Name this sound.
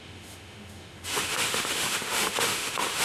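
bubble wrap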